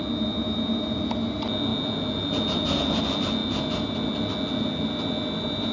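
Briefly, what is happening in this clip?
ScotRail Class 380 electric multiple unit pulling up and standing at the platform, its electrical equipment giving a steady high-pitched whine over a low rumble.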